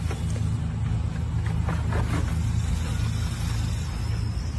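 A steady low hum with a few faint knocks of plastic milk crates underfoot as a man climbs onto a stacked crate pyramid.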